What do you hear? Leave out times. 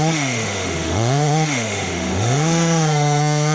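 Petrol chainsaw cutting through a tree limb.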